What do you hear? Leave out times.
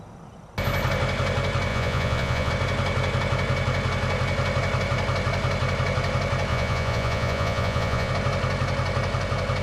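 A vehicle engine idling steadily with a fast, even low pulse.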